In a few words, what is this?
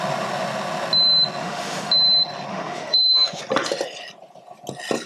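electric kettle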